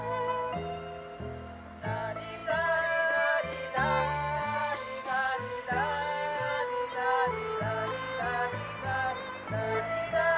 Kalinowskiego/Białostocki Teatr Lalek, Białystok, Poland - Wschód Kultury - Inny Wymiar 2018 cz.3
30 August